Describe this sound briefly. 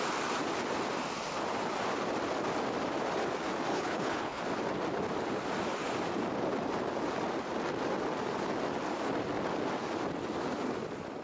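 Strong wind and breaking surf: a steady, loud rushing noise, with wind buffeting the microphone.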